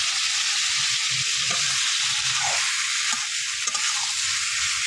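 Oily spice paste sizzling steadily in a metal kadai while a flat metal spatula stirs fried potato pieces and elephant-foot yam stalks through it, with a few light scrapes of the spatula against the pan.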